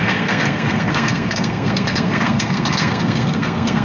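Chain-link fence rattling and clinking as a person climbs over it: a run of quick, irregular metallic clicks over a steady low hum.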